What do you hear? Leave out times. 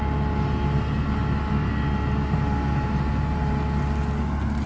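Yutong YT210.8 crawler excavator's diesel engine running steadily under load as the arm digs and dumps gravel, with a couple of sharp knocks.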